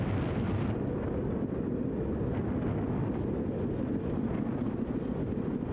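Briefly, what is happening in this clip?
Steady, dense rumble of wind buffeting the camera microphone together with a motorcycle's engine and tyres running along a gravel dirt road at speed.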